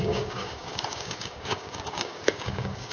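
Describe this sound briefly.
Close handling noise: cotton fabric rustling, with scattered small clicks and scrapes as a wooden skewer is worked into a fabric-covered craft doll body.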